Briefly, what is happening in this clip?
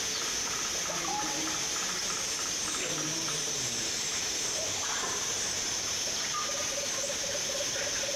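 Forest ambience: a steady high insect buzz.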